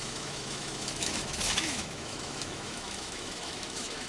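Shuttle bus engine and road noise heard from inside the cabin as the bus drives along, a steady low hum, with a brief louder burst of noise about one and a half seconds in.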